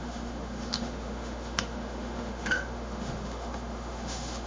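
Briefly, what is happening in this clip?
African grey parrot eating mango from a plastic cup, its beak giving a few sharp clicks and taps against the cup, over a low steady hum.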